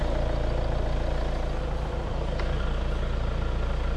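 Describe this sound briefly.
2020 Hyundai Tucson's diesel engine idling steadily.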